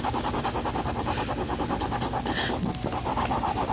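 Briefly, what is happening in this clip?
Mechanical pencil lead scratching rapidly back and forth on lined notebook paper, shading in an area with fast, even strokes.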